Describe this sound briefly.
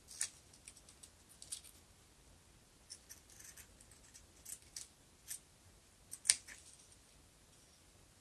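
Scissors snipping a plastic drinking straw lengthwise into thin strips.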